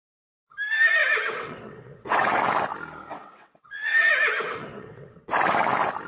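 Horse whinnying twice, each call starting high and wavering, then falling away into a breathier, rougher tail. The two calls are nearly identical.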